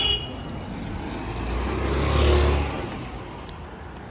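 A motor vehicle passing close by, its sound swelling to a peak a little past the middle and then fading away.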